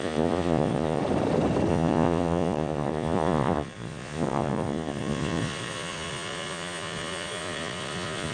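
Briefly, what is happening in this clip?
Wind buffeting the microphone of a rider on a moving motorbike, with the motorbike's engine running underneath.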